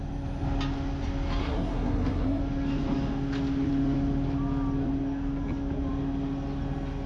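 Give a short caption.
Diesel engine running at a steady speed, a continuous drone.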